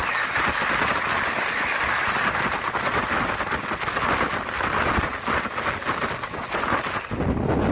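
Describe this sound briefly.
Passenger train passing at speed: a loud, steady rush of wheel and wind noise with rapid clattering over the rails.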